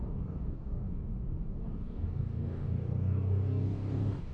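Turbocharged Ford F-150 pickup accelerating, heard from inside the cab. Road noise and engine rumble at first, then about two seconds in the engine note swells and climbs slowly in pitch under load, and cuts off suddenly near the end.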